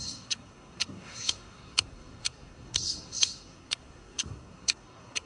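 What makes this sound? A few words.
clock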